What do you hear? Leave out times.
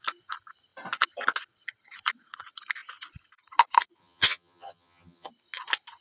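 A pointed metal tool scraping and digging crumbly white polystyrene foam out of a hardened M-seal epoxy putty pot.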